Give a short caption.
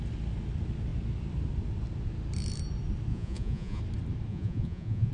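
A heavy truck's diesel engine running steadily nearby: an even low rumble.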